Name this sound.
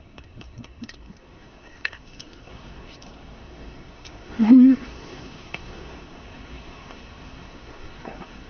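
bottle and cup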